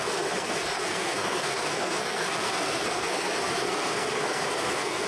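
Steady, even outdoor rushing noise with no engine note or separate events, like wind and road noise.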